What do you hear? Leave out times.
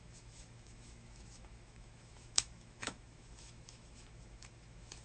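2019 Topps Series 2 baseball cards being flipped one at a time through a stack in the hands, a run of soft card-on-card flicks and slides.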